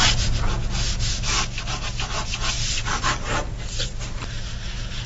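Ballpoint pen scratching across paper in a quick run of short sketching strokes, thinning out after about four seconds, over a low steady hum.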